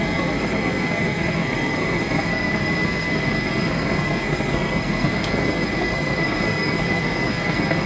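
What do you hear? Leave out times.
Steady helicopter engine and rotor noise, heard from on board, with a thin high-pitched tone running through it.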